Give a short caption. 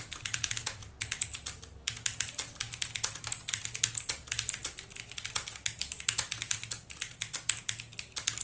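Fast, continuous typing on a TVS Gold mechanical keyboard with clicky Cherry MX Blue switches.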